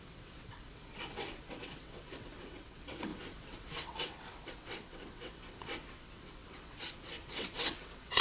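Kitchen knife working small fish on a wooden cutting board: soft scrapes and light taps as the fish is gutted, then one loud sharp chop of the blade onto the board near the end.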